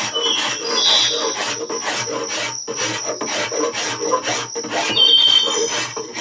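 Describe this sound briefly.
Hand paint scraper pulled in short, repeated strokes over painted wood, scraping off old green paint. Birds chirp faintly in the background.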